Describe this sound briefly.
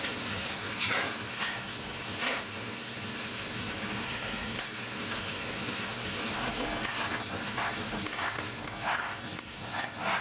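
Garlic chicken tikka curry sizzling steadily in a metal frying pan on a gas burner. A metal spoon scrapes and clinks against the pan now and then as the curry is stirred.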